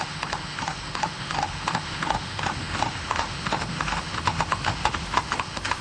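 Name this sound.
horse hooves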